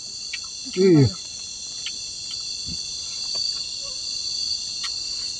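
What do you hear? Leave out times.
Steady high-pitched chorus of night insects trilling without a break, with a few sharp clinks of spoons against a cooking pot and plates.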